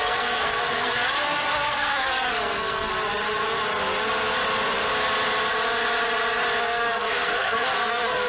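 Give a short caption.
ZMR mini quadcopter's brushless motors and propellers whining as heard from its onboard camera, the pitch drifting with throttle during acro flight.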